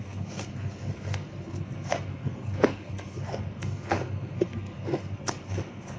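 Close-miked chewing of a mouthful of shaved ice: irregular crisp crunches, roughly one a second, the loudest about a third of the way in.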